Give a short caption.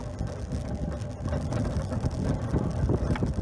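Homemade wooden roller-coaster cart running along PVC-pipe rails: a steady rattling rumble with many short knocks throughout.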